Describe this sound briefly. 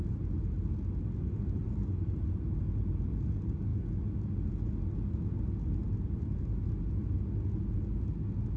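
Steady low rumble of cabin noise inside a Boeing 737-800 on final approach, heard from a window seat by the wing: the CFM56-7 turbofan engines and the airflow over the extended flaps.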